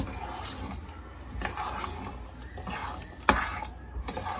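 A spoon stirring thick chickpea curry in a pressure cooker pot, scraping and clinking against the metal. One sharper knock comes about three and a half seconds in.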